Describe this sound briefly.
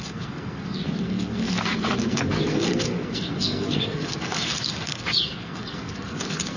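Outdoor ambience.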